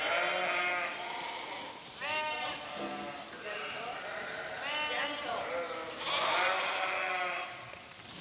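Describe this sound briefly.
A flock of ewe lambs bleating, with many calls overlapping continuously.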